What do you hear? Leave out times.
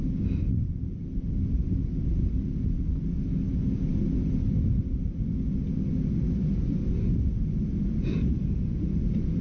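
A steady, loud low rumble with a constant hum.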